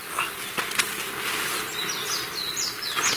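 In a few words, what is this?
bird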